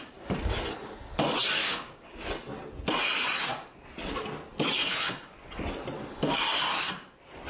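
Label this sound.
hand plane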